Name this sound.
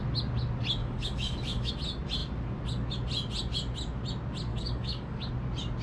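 house finch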